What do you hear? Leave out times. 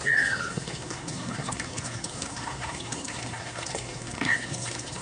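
Water dripping and trickling in an aquarium tank over a low steady hum, with a few louder drops that fall slightly in pitch.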